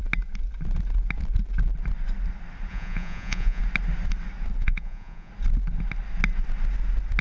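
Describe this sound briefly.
Mountain bike running fast downhill over rough dirt singletrack, heard from a helmet-mounted camera: a steady low rumble of tyres and wind with constant clattering and rattling as the bike hits rocks and roots.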